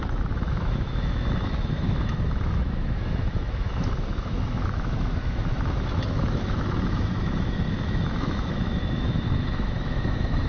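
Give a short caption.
Dual-sport motorcycle being ridden, its engine running steadily under heavy wind rumble on the microphone.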